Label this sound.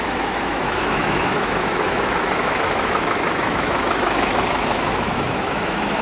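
traffic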